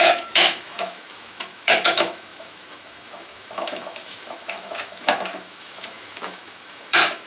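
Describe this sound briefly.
Click-type torque wrench tightening a motorcycle's front brake caliper bolts.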